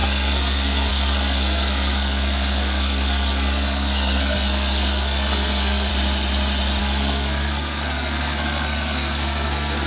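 Tata Hitachi EX110 hydraulic excavator's diesel engine running steadily with a deep hum, its note easing slightly about seven and a half seconds in.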